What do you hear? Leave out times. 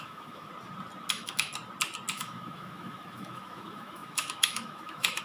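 Computer keyboard keystrokes and mouse clicks: scattered sharp clicks, single and in short runs.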